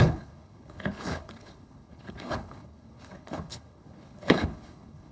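A kitchen knife cuts soft roasted, peeled peppers on a plastic cutting board. There are about six short knocks, a second or so apart, as the blade comes down through the flesh and meets the board.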